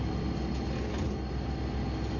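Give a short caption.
Kubota compact tractor's diesel engine running steadily while a brush hog cuts through brush, with occasional sharp cracks of sticks and brush snapping.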